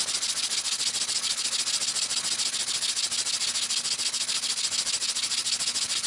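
Wooden sole of a Stanley No. 23 transitional hand plane rubbed back and forth on sandpaper in quick, even strokes, a steady rhythmic scratching: the worn sole being flattened.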